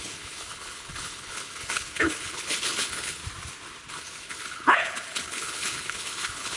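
Dogs playing and running through dry fallen leaves, their paws rustling and scuffling the leaves, with two short barks or yips: one about two seconds in and a louder one about four and a half seconds in.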